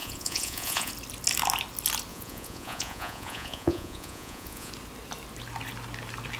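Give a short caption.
Wooden spoon stirring and scraping a thick chili-paste seasoning in a ceramic bowl, with small clicks against the bowl.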